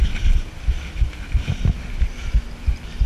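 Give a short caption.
Irregular low thumps and rumble from a body-worn action camera jostled as its wearer moves about, with scattered clicks and a faint steady hum in the background.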